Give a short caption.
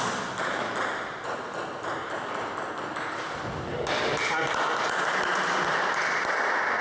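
Celluloid or plastic table tennis ball ticking off bats and table in quick back-and-forth rallies.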